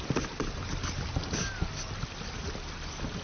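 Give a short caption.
Clicks, knocks and rustles of a folding camp chair's poles and mesh seat being handled and set up over a steady rushing noise.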